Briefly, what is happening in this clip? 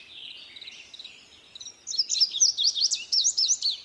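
Blue-gray tanager (azulejo común) singing: a run of squeaky, twittering chirps.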